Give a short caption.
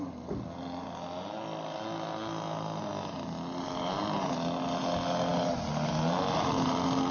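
Engine of a radio-controlled Fokker D.VII biplane model, its note wavering as it grows louder while the plane flies in low and close.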